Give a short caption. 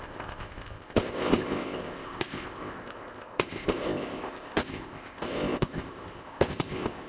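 Funke Nishiki Kamuro, a 30 mm, 44-shot firework battery, firing.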